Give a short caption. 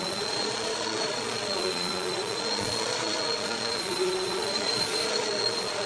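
Bagless upright vacuum cleaner running with a steady motor whine.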